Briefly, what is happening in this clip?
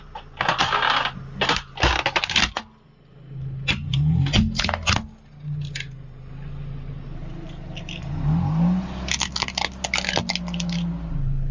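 A car's tyre rolling over and crushing plastic objects such as a wire birdcage and a computer mouse, with clusters of sharp cracks and crunches. The car's engine runs steadily at idle underneath.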